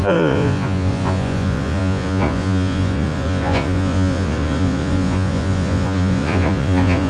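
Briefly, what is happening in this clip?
Diesel engine of a telehandler running steadily with an even hum.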